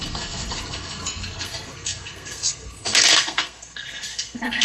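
Pen strokes scratching on sketchbook paper, with a sharp clack a little past halfway as one pen is set down and swapped for another.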